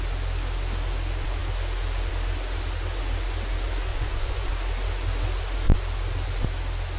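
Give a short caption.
Loud, steady hiss like white noise or static, with a low steady hum underneath and a few faint clicks.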